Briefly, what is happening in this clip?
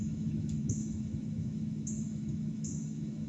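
A golf club striking the ball on a tee shot.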